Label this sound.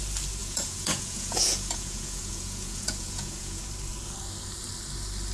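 frying pan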